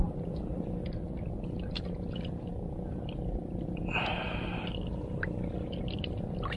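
Small clicks and taps of hands working a hook and metal jig out of a caught fish, with a short thump just after the start and a brief rustling hiss about four seconds in. Under it runs a steady low rumble with a faint hum.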